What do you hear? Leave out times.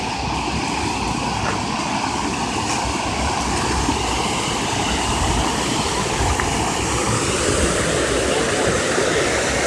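Steady rush of river water spilling over a low-water concrete bridge.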